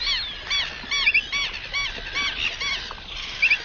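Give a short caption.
Birds calling: many short, repeated calls overlapping one another.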